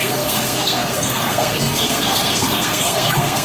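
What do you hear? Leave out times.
Water trickling and dripping steadily, with many small drips and splashes.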